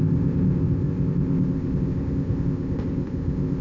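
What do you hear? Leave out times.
Steady cabin noise inside an Airbus A321 shortly after take-off: the low, even rumble of its jet engines and the airflow over the fuselage.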